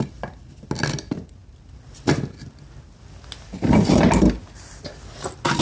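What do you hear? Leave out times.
Irregular clatter and knocks of hard objects being handled, in separate bursts with quiet gaps.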